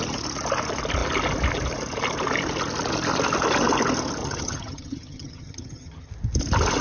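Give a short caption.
Cheddar Proteus twin-cylinder model steam engine running under steam, driving a propeller that churns the water in a tub.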